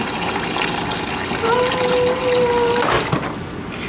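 Cold water running from a refrigerator door dispenser into a glass measuring cup as it fills, with a steady hum for about a second and a half in the middle. The flow stops with a click about three seconds in.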